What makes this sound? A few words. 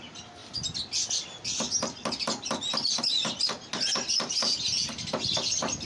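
hammer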